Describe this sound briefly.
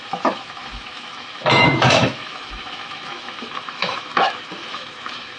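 Diced pork and chicken liver sizzling in a frying pan while a plastic slotted spatula stirs and turns them.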